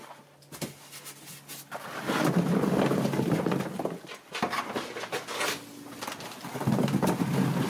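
Potatoes tumbling out of a tub into a wooden potato crate, a rumbling clatter of many small knocks. It comes in two spells, about two seconds in and again near the end.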